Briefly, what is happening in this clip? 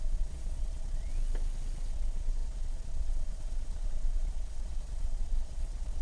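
Two-way radio on the amateur net: a short beep.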